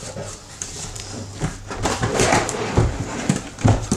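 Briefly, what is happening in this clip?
Cardboard shipping case being handled and slid off stacked shrink-wrapped boxes: a run of scrapes, rustles and knocks.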